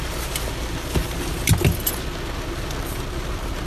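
Car running at low speed, heard from inside the cabin as a steady low rumble. Two sharp clicks a fraction of a second apart come about one and a half seconds in.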